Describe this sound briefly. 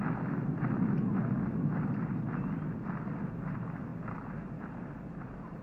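A distant massed beat from an approaching Zulu army.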